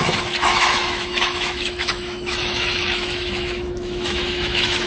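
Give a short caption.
Concrete hand float scraping over wet concrete in a series of rasping strokes.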